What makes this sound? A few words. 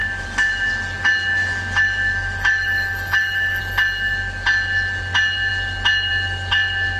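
locomotive bell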